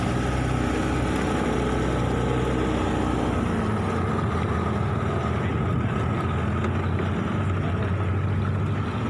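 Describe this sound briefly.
Outboard motor of an inflatable rescue boat running steadily under way through floodwater.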